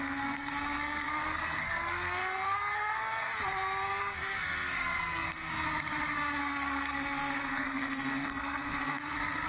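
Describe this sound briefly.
Yamaha R6's inline-four sport-bike engine running hard at high revs on track. Its pitch climbs.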